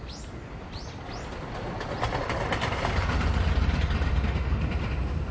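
A few high chirps near the start, then a train running, its low rumble growing louder, with a run of clicks from the wheels passing over rail joints.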